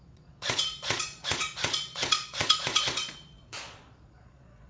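East Crane E&C 308 airsoft electric rifle firing a quick string of about a dozen sharp shots over roughly two and a half seconds, then a single shot about half a second later.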